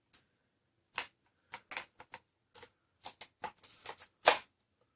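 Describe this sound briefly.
Hard plastic parts of a foam-dart blaster clicking and knocking as a clear plastic stock is worked onto the body: scattered sharp clicks.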